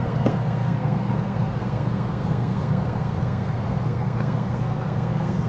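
Pot of soup at a rolling boil on a gas stove burner: a steady low rumble with a faint bubbling hiss above it.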